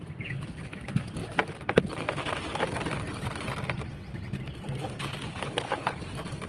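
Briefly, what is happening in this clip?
Dry sand-cement balls crumbling in a tub: gritty crunching and crackling with sharp snaps.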